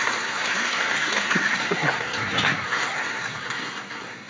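Audience applauding, the clapping steady at first and fading out near the end.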